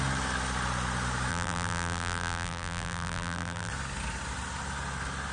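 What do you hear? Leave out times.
Ford 6610 and 6600 tractors' diesel engines running steadily under load with loud exhausts while working the soil.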